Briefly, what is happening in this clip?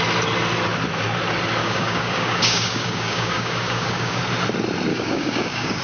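Engine of a small Hyundai-badged dump truck loaded with soil running steadily as it drives and turns across a dirt site.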